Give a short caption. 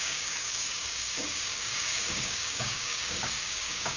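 Beef liver and green pepper sizzling in hot oil in a frying pan, a steady frying hiss.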